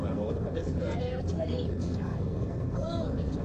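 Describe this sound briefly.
Steady road and engine rumble inside the cabin of a van driving along a highway, under a man's voice talking.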